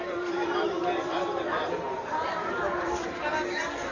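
Chatter of several visitors talking at once, overlapping voices in a crowd.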